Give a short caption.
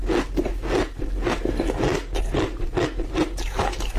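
Refrozen matcha shaved ice being bitten and chewed.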